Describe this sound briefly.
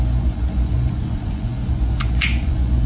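A handheld lighter being clicked over and over: about half a dozen sharp, unevenly spaced clicks over a low steady hum.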